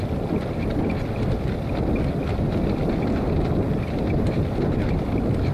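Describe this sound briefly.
Wind buffeting the microphone of a handlebar-mounted camera on a moving bicycle: a steady low rumble with no let-up.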